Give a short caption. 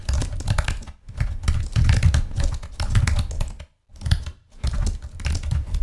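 Fast typing on a computer keyboard: a rapid run of key clicks broken by a few short pauses.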